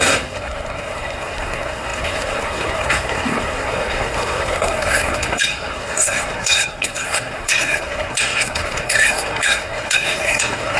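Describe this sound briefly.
A pan of collard greens simmering with a steady hiss.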